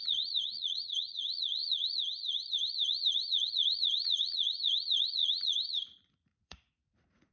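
Personal safety keychain alarm, activated by its pulled pin, sounding a piercing warbling siren whose pitch swings up and down about three times a second. It cuts off about six seconds in, and a faint click follows.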